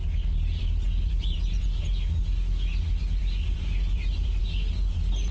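Birds chirping repeatedly over a loud, steady low hum.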